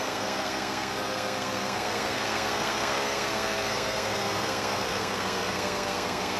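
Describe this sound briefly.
Paramotor engine and propeller running steadily in flight.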